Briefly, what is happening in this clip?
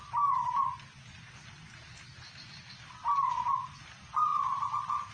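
Caged zebra dove (perkutut) cooing.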